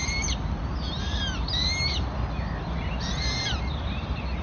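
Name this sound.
songbird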